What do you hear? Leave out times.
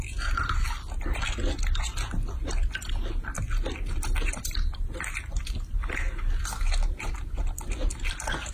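A baby macaque biting and chewing fruit close to the microphone: a dense run of wet, clicky smacks and crunches.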